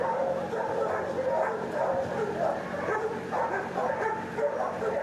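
Shelter dogs in neighbouring kennels barking and yipping without a break, many overlapping barks at a steady loud level.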